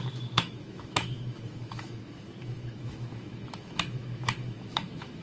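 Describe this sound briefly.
Scattered light clicks and taps of hands handling and setting down the plastic housing of a battery emergency light, over a faint low hum.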